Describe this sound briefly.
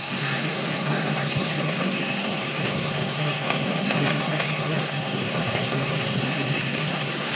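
Electric drill boring through a sheet-metal wood stovepipe. After a few faint clicks of handling.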